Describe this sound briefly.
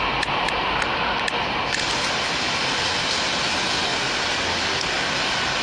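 Commercial kettle popcorn machine running as the kettle heats before the corn pops: a steady hiss and hum.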